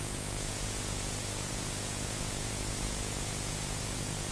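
Loud, steady static hiss with a low mains hum underneath: the noise of a blank, black stretch at the end of an old off-air video-tape recording.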